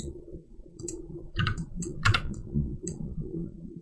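Computer mouse clicking as pattern points are selected: scattered quiet clicks, with two louder ones about a second and a half and two and a quarter seconds in, over a faint steady hum.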